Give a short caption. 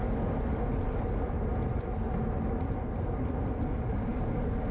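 Wind rushing over the microphone of a camera riding with a racing bicycle at speed, a steady rumble with a constant hum underneath.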